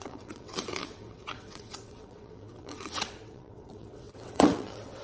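Corrugated cardboard shipping box being ripped open along its tear strip: scratchy, crackly tearing of cardboard and tape in short pulls, with one sharp louder rip or knock near the end.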